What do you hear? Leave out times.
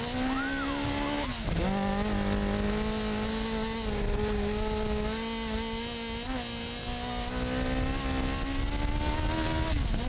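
Kawasaki Ninja 750 inline-four motorcycle engine in an off-road mini buggy, heard on board. It revs up and down repeatedly at low speed.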